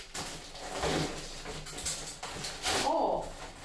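Brown paper packaging rustling and tearing as it is cut with a knife and pulled open by hand, in a few noisy bursts, the loudest about a second in and just before three seconds.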